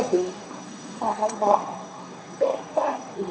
Hayashi, Ritto, Shiga, Japan - Field Recording
Recycling collection truck loudspeaker announcing items that the truck will pick up: bicycles, motocycles, etc.
Ritto, Hayashi 県道11号線, 5 May 2014